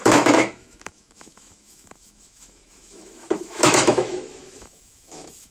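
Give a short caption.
Scattered plastic clicks and knocks and crinkling rustles: a flat floor mop is handled and pushed across a laminate floor, and wet cleaning wipes are drawn from a soft plastic packet.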